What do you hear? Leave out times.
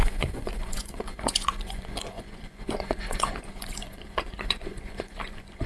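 A person chewing a mouthful of soft lasagna open-mouthed close to the microphone, with many wet smacks and clicks.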